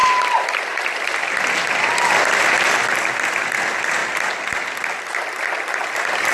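Audience applauding, with claps close by standing out in a quick steady rhythm. A held whistle sounds for about a second at the start, and a shorter one comes about two seconds in.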